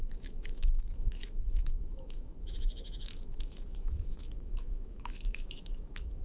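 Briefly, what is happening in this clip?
A knit-gloved hand scratching rough, flaky tree bark: irregular dry scraping strokes with many small crackling clicks as the loose bark flakes give way.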